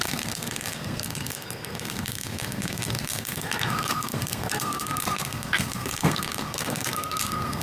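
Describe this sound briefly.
Steady crackling and snapping throughout.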